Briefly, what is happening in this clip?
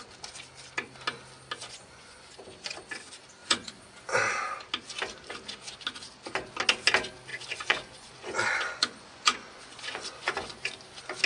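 Irregular metal clicks and clinks of hand tools on the old rear wheel cylinder and its bolts as it is worked off a drum-brake backing plate, with a few short scraping sounds.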